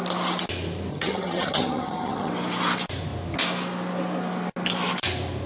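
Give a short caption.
A wooden fingerboard's deck and wheels clacking on a granite countertop and a small ledge: sharp clicks of pops, landings and grinds.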